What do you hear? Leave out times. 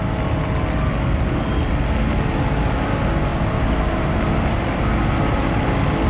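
Diesel engines of heavy mining machinery, an excavator and an articulated dump truck, running in a steady low rumble that grows slowly louder.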